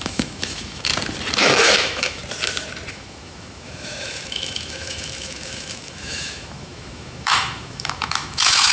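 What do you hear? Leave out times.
Small plastic toy containers handled and clicked open, with foam beads and sprinkles shaken out of them.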